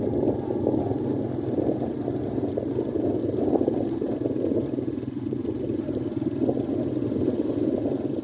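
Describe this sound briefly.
Motorcycle running as it rides, under a steady rushing noise of wind on the microphone.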